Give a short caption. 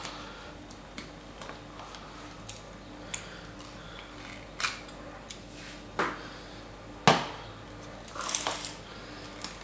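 Plastic ice cream scoop scraping through firm homemade ice cream in plastic tubs, with scattered clicks and taps of the scoop against the tub and a glass bowl.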